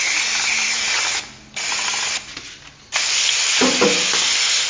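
Hand pump sprayer misting water onto a painted panel to wet it for wet sanding: three hissing bursts of spray with short pauses between them, and a brief squeak about four seconds in.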